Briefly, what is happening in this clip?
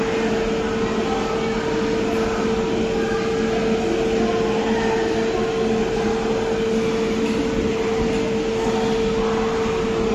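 Steady hum from an Ocean Express funicular train car at the station platform, with a constant mid-pitched tone running through it.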